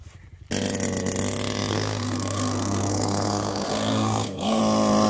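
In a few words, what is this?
RC car engine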